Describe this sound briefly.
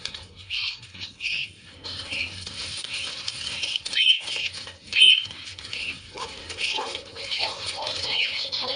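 Budgerigar chicks chirping rapidly and almost without pause in high, thin begging calls, with wing flutters.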